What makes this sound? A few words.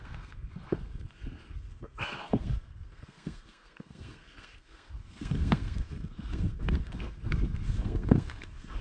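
wind noise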